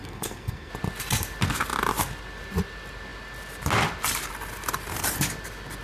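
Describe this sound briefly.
Die-cut cardboard puzzle pieces being pressed and popped out of their sheets: irregular clicks, snaps and short tearing and crinkling of card, with paper sheets being handled.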